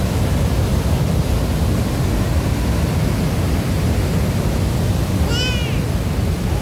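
Steady rushing of a large waterfall close by. A short, high call sounds briefly about two thirds of the way through.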